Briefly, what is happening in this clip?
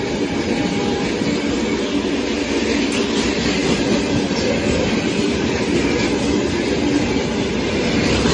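Loaded freight wagons rolling past close by: a steady rumble of steel wheels on the rails, with clacking as the wheels cross the rail joints.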